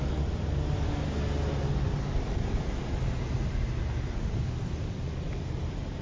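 Street traffic: a steady low rumble of motorbikes and cars going by on the road.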